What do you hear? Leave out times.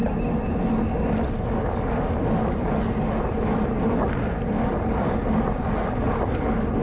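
Wind rushing over the microphone of a bicycle at road-racing speed: a loud, steady rumble with a constant low hum running through it.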